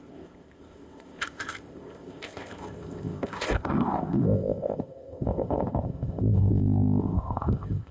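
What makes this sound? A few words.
water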